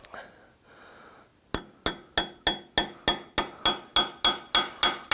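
A small hammer tapping a Torx bit into a drilled-out, broken M6 brake-disc screw in a steel wheel hub. Sharp, ringing metal-on-metal clinks start about a second in and go on steadily at about three blows a second. The blows drive the bit in to get a grip on the broken screw so it can be turned out.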